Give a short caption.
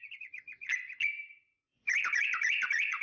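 Yellow-vented bulbul singing.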